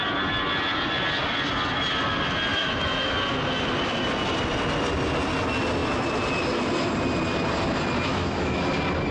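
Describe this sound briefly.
Airbus A319-100 jet taking off, its engines at takeoff power.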